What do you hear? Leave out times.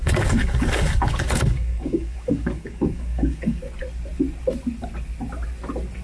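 Handling noises in an inflatable PVC boat as a freshly caught zander is brought aboard.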